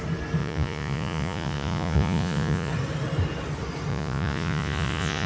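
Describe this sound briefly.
Steady road and engine rumble heard inside a moving car's cabin on a highway, with other vehicles swelling past.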